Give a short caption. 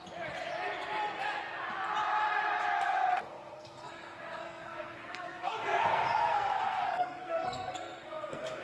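Basketball dribbling on a hardwood court during a game, with players' voices echoing in a large gym and a steady hum running underneath.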